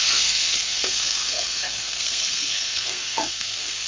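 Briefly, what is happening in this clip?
Chopped tomatoes, onions and dried red chillies frying in oil in a hot kadai, a steady sizzle, with a wooden spatula scraping and stirring a few times.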